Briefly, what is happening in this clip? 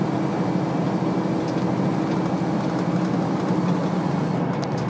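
Steady low engine drone and tyre-on-road noise heard from inside a large road vehicle driving at speed, with occasional faint clicks.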